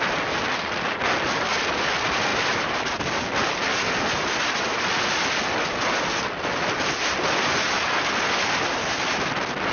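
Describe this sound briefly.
Wind rushing and buffeting over the microphone of a motorcycle riding at highway speed, about 75 km/h, with the road and riding noise under it; it stays steady and dense throughout.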